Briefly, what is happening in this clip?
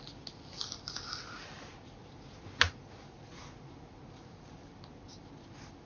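Banana peel being pulled back in strips.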